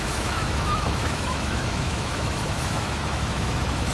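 Wind buffeting a phone microphone in a steady rumbling hiss, with a few faint, brief shouts and calls from spectators.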